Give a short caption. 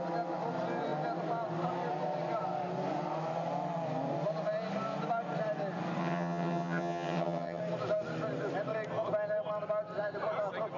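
Several autocross cars racing on a dirt track, their engines revving up and down together as they go through the bends.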